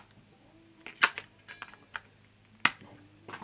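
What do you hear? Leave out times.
Small plastic clicks and knocks as AA batteries are pressed into the battery compartment of an Eton Zoneguard weather radio. There are a few sharp snaps.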